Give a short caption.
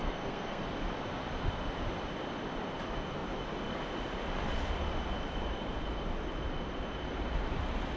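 Wind rushing and buffeting over a handheld action camera's microphone as a bungee jumper swings on the cord, a steady rush with gusty low rumbles.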